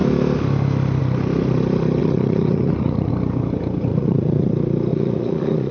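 Motorcycle engine running steadily at low speed, heard from on the bike, over a haze of wind and road noise.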